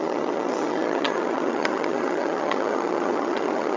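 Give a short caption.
Steady rushing cabin noise of a jet airliner in cruise flight, with a few faint clicks.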